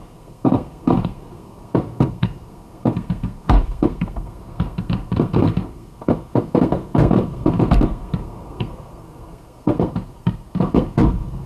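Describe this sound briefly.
Fireworks going off close to the launch site.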